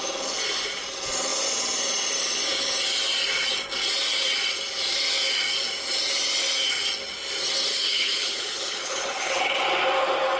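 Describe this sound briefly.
Wood lathe spinning a banksia pod cast in resin while a turning tool scrapes against it.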